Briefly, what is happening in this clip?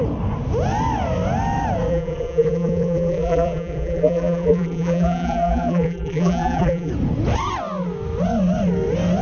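FPV quadcopter's four iFlight XING 2207 2450kV brushless motors whining, the pitch rising and falling constantly with throttle, with wind noise, heard from the onboard camera.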